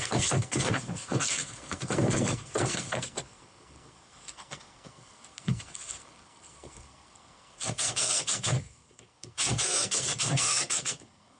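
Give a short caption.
Assembly of a wooden folding chair: a cordless drill-driver runs in short bursts driving screws, between knocks, taps and rubbing of the wooden parts being handled and fitted together, with quiet gaps between.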